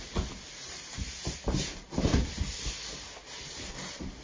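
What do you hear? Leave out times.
Plastic protective wrapping and cardboard rustling and rubbing as a large flat-screen TV is lifted out of its shipping box, with scattered knocks and bumps.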